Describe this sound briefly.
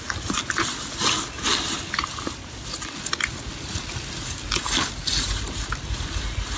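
A young African elephant feeding on hay and cut grass: faint, irregular crunching and rustling as the trunk gathers and breaks the stalks and the elephant chews.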